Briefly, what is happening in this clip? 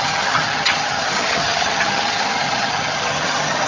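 Fendt 720 Vario tractor's engine running under load, its pitch drifting up and down. Three louder rushing swells come through.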